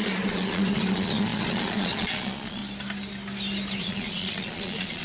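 Jhal muri (spiced puffed rice) being shaken and tossed in a steel tin, a steady dry rattle, with a short clink a little past two seconds. A low steady hum runs underneath, loudest in the first two seconds, and birds chirp in the background.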